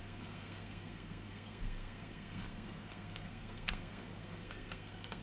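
Light, irregular clicks and scrapes of a utility knife picking at the tape on a cardboard-and-plastic fan box, coming more often in the second half, over a steady low hum.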